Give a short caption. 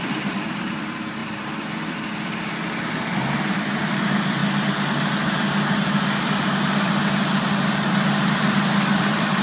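Crawler dozer's diesel engine running steadily as the machine pushes and levels soil with its blade. It grows louder as the dozer comes closer.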